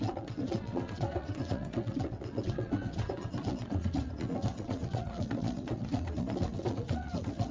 Ville-Marie, Montreal, QC, Canada - Famous tam-tam sunday at Mont-Royal
Famous tam-tam sunday at Mont-Royal
REC: Zoon H4N
Montréal, QC, Canada, 22 May, ~03:00